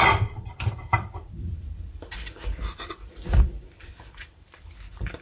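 Silicone spatula knocking against a glass mixing bowl, one sharp knock with a brief ring a moment in, then softer scrapes, clicks and a dull thump as mascarpone is scraped off into the flour and cheese.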